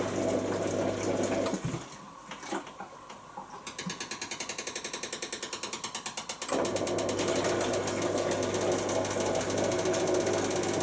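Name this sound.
dishwasher drain pump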